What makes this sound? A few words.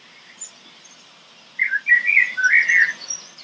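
songbird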